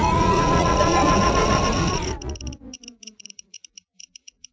Sound effects > Other mechanisms, engines, machines
A large beam in a laboratory that extracts or scans the DNA of it's target.